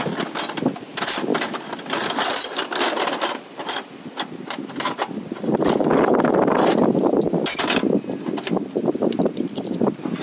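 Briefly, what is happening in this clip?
Metal hand tools and sockets clinking and clattering as they are rummaged through in a toolbox.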